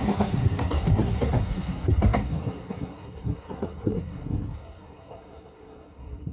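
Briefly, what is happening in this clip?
Rapid Marine Liner electric multiple-unit train passing. Its wheels clatter over the rail joints in a fast run of clicks.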